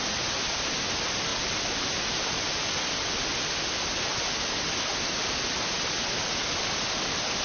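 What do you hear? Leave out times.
Loud, steady static hiss with nothing else audible: the audio track has dropped out to noise.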